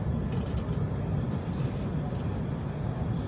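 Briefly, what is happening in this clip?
Hanshin 9300 series electric train running along the line, a steady low rumble of wheels on rail.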